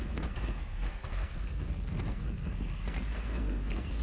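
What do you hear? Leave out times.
Wind rushing over the microphone with a steady low rumble from the trolley rolling along the roller zipline's rail.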